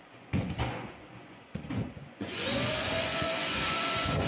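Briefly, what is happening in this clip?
A few knocks and clatters.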